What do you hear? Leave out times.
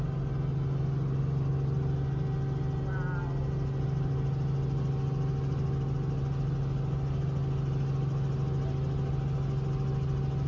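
Helicopter engine and rotors heard from inside the cabin in flight: a loud, steady drone with a strong low hum and a few steady higher tones over it.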